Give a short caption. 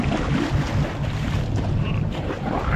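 Boat engine running steadily with a low hum, under wind and sea noise buffeting the microphone.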